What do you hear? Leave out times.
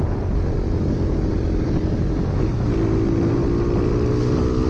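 Rusi Macho 150 motorcycle's single-cylinder engine, running a 30 mm carburettor on an otherwise stock engine, accelerating through the gears.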